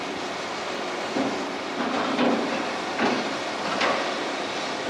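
Excavator-mounted Genesis hydraulic shear working in a pile of scrap structural steel: the machine runs steadily under a series of sharp steel-on-steel clanks, about one a second, loudest about halfway through.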